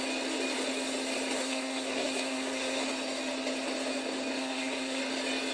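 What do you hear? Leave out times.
Double-stack intermodal freight train passing close by: a steady, thin rolling noise of steel wheels on the rails with no deep rumble, and a constant hum underneath.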